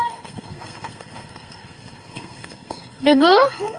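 A young child's short, high-pitched call rising in pitch near the end, after a voice trails off at the start and a stretch of faint background noise.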